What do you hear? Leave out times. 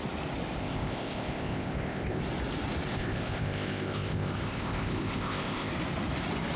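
Creek water rushing over a small log cascade, a steady hiss that grows gradually louder as it draws closer.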